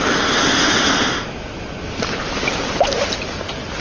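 A brief rustle, then water sloshing and splashing near the end as a large common carp is slipped back into the water by hand after capture.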